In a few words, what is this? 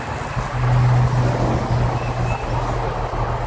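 vehicle engine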